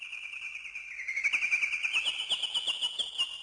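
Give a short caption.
High-pitched bird calls: fast chattering trains of notes broken by short pauses.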